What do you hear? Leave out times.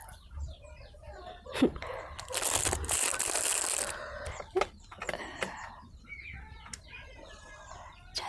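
A single sharp click.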